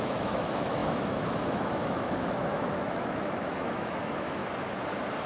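A steady rush of wind and water noise, even and unbroken.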